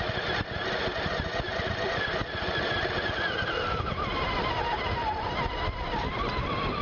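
Traxxas Summit RC truck's electric motor and drivetrain whining as it drives over sand. The whine holds high, falls about halfway through as the truck slows, then rises a little near the end, over a steady low rumble.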